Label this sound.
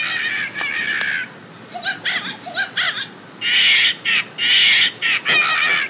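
animal call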